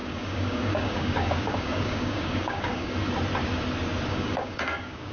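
Wooden spoon stirring thick mushroom risotto in a stainless steel sauté pan, with soft scrapes and a scatter of light knocks against the pan, then two sharper knocks close together near five seconds in as the spoon is laid down in the pan. A steady hum runs underneath.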